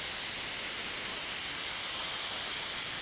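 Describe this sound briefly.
Two-foot gauge steam locomotive hissing steadily.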